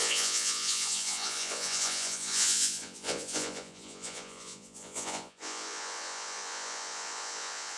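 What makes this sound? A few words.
blender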